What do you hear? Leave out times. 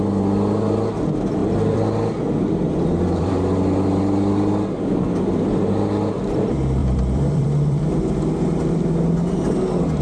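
Off-road 4x4's engine running under load, its revs stepping up and down as it drives over a rough dirt trail, with knocks and rattles from the body and suspension over the bumps. Heard from inside the caged cockpit.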